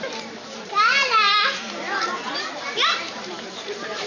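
Crowd chatter with children's voices. A child gives a loud, high, wavering squeal about a second in, and a shorter rising cry near the end.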